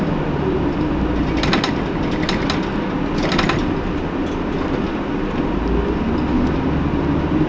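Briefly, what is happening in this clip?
Running sound of a Hino PDG-KV234N2 city bus.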